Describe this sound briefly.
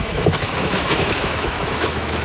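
Gear sleds dragged over snowy lake ice, with footsteps on the snow: a steady gritty scraping hiss, with a few sharp clicks and knocks.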